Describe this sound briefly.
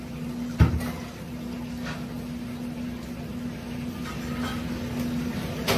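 Small clicks and taps of hands peeling raw prawns and threading them onto thin wooden skewers on a plastic cutting board, over a steady low hum.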